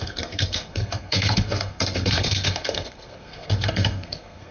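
Typing on a computer keyboard: quick runs of keystrokes with a pause about three seconds in and a last few keys near the four-second mark.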